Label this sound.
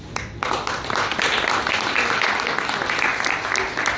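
audience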